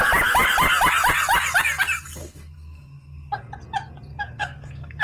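A man laughing hard: a loud, rapid run of 'ha's for about two seconds, then after a short lull a string of quieter, spaced laughs.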